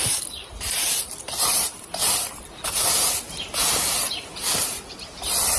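Push broom with stiff bristles sweeping grit and dust across a paved patio, a run of short scraping swishes at about one to two strokes a second.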